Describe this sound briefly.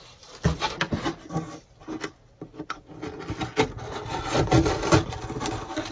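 Sharp blade drawn through foam board.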